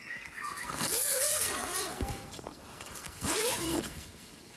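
Zipper on a mesh insect-net door being pulled open in two long strokes, the first about a second in and the second near the end, each a rasp that wavers in pitch with the speed of the pull.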